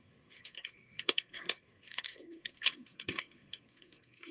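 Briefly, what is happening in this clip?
Clear plastic packaging crinkling and rustling as it is handled and pulled open.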